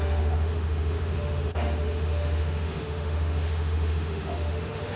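Honda Activa 125 scooter's small single-cylinder four-stroke engine idling with a steady low hum.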